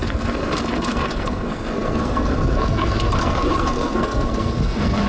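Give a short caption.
Mountain bike riding down a dirt and gravel trail: the tyres rumble over the rough ground and the bike rattles and knocks over bumps, mixed with wind buffeting the action camera. A steady high thin tone runs underneath.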